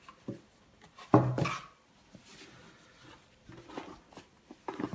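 Handling noise from a cardboard gift box and a cloth dust bag: scattered soft knocks and rubs, the loudest a knock about one and a half seconds in.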